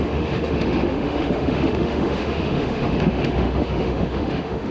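Wind buffeting the microphone on a fishing boat at sea, with water washing around the hull and a steady low hum underneath.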